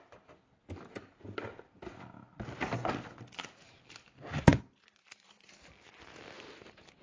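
Plastic packaging crinkling and rustling, with light handling knocks, as ceramic knives are unpacked. A little past halfway comes one sharp knock, the loudest sound, as the phone filming it is dropped, followed by a faint steady hiss.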